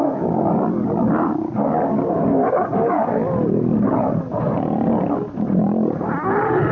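Several wild animals calling over one another without a break, their pitch wavering up and down.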